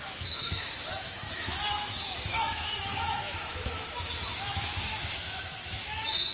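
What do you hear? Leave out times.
A basketball bouncing on a hardwood gym floor, with many short knocks throughout, under background voices of players and spectators echoing in a large gym.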